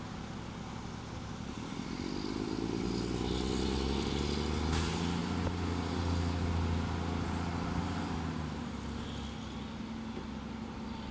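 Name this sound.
garbage truck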